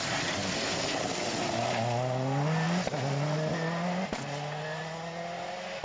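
Rally cars at full throttle on a special stage, engine notes climbing sharply in pitch several times, each climb broken off abruptly, over a loud hiss.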